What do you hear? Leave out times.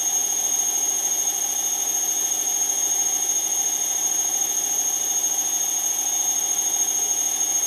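Bosch Maxx 6 washing machine's drum spinning at high speed: a steady, high-pitched motor whine over a lower hum, holding at one speed throughout.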